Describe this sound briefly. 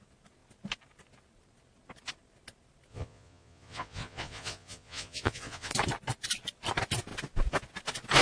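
Hand tools and leather scraps being handled and cleared off a plastic cutting board: scattered clicks, taps and scrapes.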